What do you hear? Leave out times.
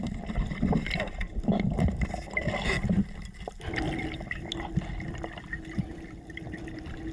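Muffled underwater sound through a camera's waterproof housing during a spearfishing dive: a low water rush with scattered clicks and knocks.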